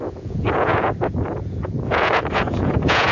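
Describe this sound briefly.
Wind buffeting the microphone in a low, steady rumble, with several bursts of rustling in tall grass.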